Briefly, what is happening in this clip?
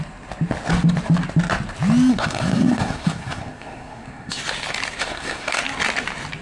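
Paper packaging crinkling and rustling as a parcel is unwrapped by hand, in irregular bursts with sharp crackles and a couple of short pauses.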